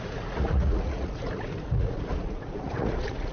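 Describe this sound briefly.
Wind buffeting the microphone on a small boat under way in a choppy sea, with water rushing and slapping against the hull in uneven gusts and thumps.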